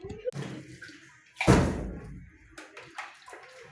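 Water from a bucket splashing onto a metal door, loudest in one brief rush about one and a half seconds in, with smaller splashes and sloshing around it.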